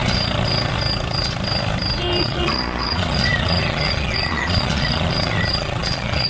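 Small electric motor and gearing of a homemade miniature toy tractor running as it drives over dirt pulling a loaded trailer, a steady whirring that cuts off abruptly near the end. Crickets chirp high and evenly, about three times a second, throughout.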